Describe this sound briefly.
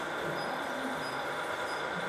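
Steady running noise of radio-controlled model trucks and construction machines.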